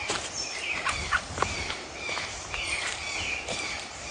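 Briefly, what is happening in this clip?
Birds calling in the forest, a long series of short repeated chirping notes, with footsteps on a leaf-littered dirt trail.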